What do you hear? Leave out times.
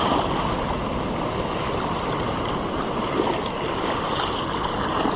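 Sea swell washing and swirling over a rock ledge, a steady rush of surf and foaming water.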